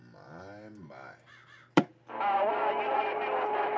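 CB radio on channel 28: a drawn-out vocal call goes out over the air, then a sharp click about halfway as the transmission ends. Another station's voice then comes back over the radio speaker, loud and distorted, with a steady tone running under it.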